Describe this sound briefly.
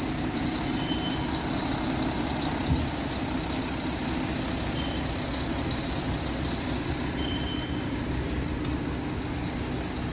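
Scania R-series tipper truck's diesel engine idling steadily.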